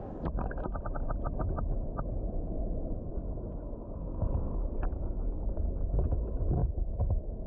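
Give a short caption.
Mountain stream water rushing over rocks, first heard in the open air as a full hiss.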